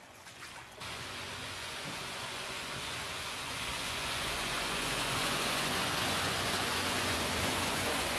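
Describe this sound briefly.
A van driving through floodwater.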